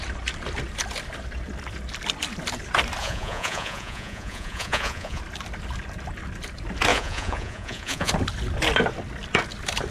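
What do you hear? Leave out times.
Wind rumbling on the microphone and water lapping against a small outrigger fishing boat, with scattered light clicks and knocks.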